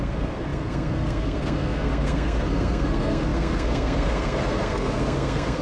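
Steady urban road-traffic rumble, a low, even noise that swells slightly through the middle, with a few faint clicks.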